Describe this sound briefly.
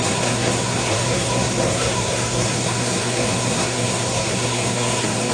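A steady mechanical hum, unchanging in level.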